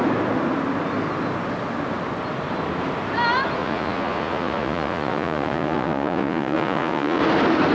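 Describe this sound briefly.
Road vehicles' engines running and passing, in several short stretches joined by abrupt cuts. In one stretch an engine's pitch rises as it accelerates.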